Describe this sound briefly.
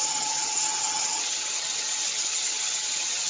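Pneumatic grain conveyor running: a loud, steady rush of air like a big vacuum.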